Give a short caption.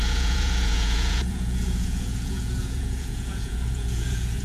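Boat engine running steadily with a low hum.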